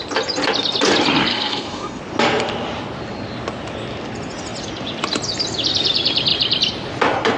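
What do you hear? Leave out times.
Small metallic clicks and clinks from needle-nose pliers as the wire connectors are pulled off and pushed onto the terminals of an AC condenser's run capacitor.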